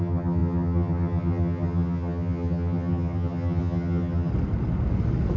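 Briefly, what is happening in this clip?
Steady low rumble of a car driving on an open highway, heard from inside the cabin: tyre and engine noise at a constant cruising speed.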